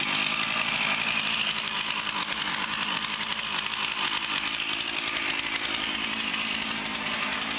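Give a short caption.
Chainsaw cutting into the base of a poplar trunk. It runs hard and noisy through the cut for two long spells, and between them the engine drops back to a steadier running note.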